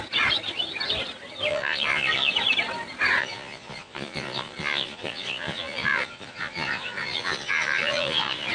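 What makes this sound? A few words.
fowl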